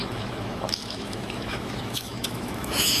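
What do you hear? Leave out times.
Fingers mixing and squishing biryani rice and meat on a plate while eating by hand.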